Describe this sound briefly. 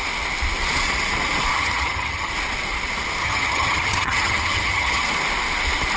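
Flood-swollen river rapids rushing steadily around a whitewater kayak, with a few sharp knocks.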